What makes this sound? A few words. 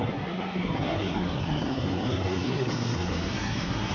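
aircraft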